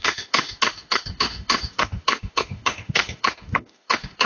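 A wooden baton striking the spine of a Joker BS9 Nordic bushcraft knife in quick, even knocks, about three or four a second, driving the blade across the grain of a branch. Cross-grain batoning is slow going, so the blows are hard and repeated.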